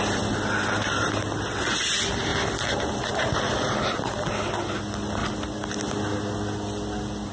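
Old Loren Sid four-blade ceiling fan running with a faint steady hum. Over it, a rustle about two seconds in and a few light clicks come from the camera being handled.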